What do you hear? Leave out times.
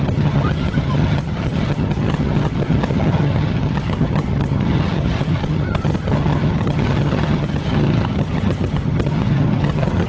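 Fireworks display: aerial shells bursting in quick succession with crackle, a dense, unbroken run of sharp bangs.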